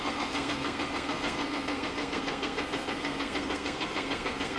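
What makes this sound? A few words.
engine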